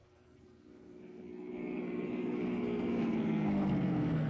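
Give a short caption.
A car engine passing by.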